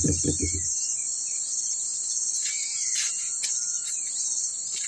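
Steady high-pitched insect chorus, with a few faint crackles of a paper slip being unfolded.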